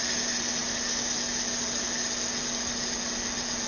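Polaroid SX-70 clockwork self-timer running after being set, a steady high buzzing whir.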